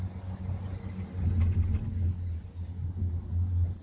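Low, steady rumble of a gondola cabin riding along its cable, growing louder about a third of the way in.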